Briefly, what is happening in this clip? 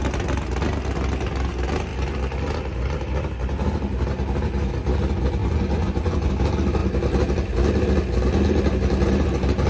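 A 600-horsepower 406 small-block Chevy V8 on a run stand, running steadily at about 1,000 rpm through open headers.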